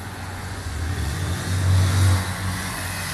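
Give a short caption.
Road traffic.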